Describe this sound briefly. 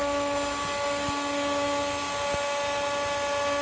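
Steady electrical hum from running computer equipment, several constant tones held unchanged throughout.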